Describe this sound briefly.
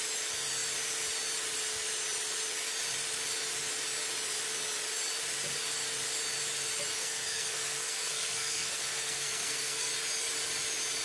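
Electric drill running with a wire wheel brush pressed against rusty metal, scrubbing off the rust: a steady motor whine under a rough, continuous scraping hiss.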